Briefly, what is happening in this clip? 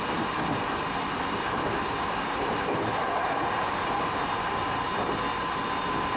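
Running sound inside a JR East 209 series 3000-subseries electric train car (MoHa 208-3002), on the move between stations: a steady rumble of wheels on rail with regular clicks at rail joints and a faint steady whine.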